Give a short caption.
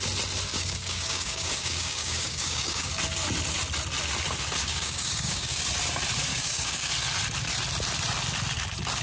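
Aluminium foil crinkling and crackling as it is wrapped tightly around a quail in layers.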